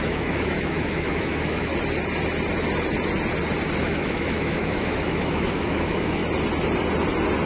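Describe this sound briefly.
Combine harvester running close up, its engine and threshing machinery making a loud steady noise while the unloading auger empties harvested paddy into a tractor trolley.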